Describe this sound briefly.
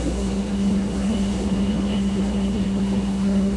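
Steady, unchanging machine hum with a low drone and a thin, high steady whine above it.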